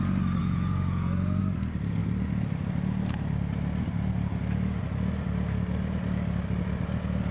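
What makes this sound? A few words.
motorcycle engine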